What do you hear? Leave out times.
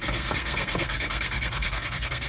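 A small wooden model part rubbed back and forth by hand on a sheet of sandpaper, in rapid, even strokes.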